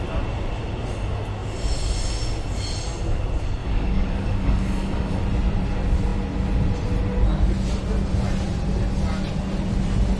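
Inside a moving suburban train carriage: the low rumble of the train running on the rails. A brief high whine comes about two to three seconds in, and a steady hum sets in about four seconds in.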